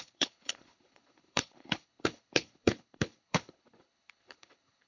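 Repeated sharp whacks of a blunt object against a plastic fidget spinner to break it: two quick strikes, a short pause, then seven more at about three a second.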